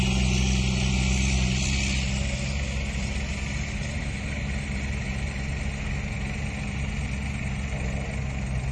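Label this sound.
engine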